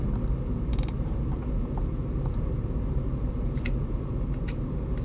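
A few scattered computer mouse clicks, short and faint, over a steady low background hum.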